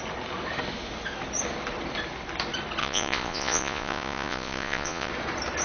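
Model train running on the layout: faint, irregular clicking of wheels on the track with short, high squeaks.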